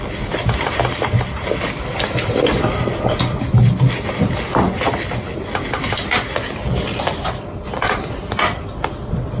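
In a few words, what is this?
clicks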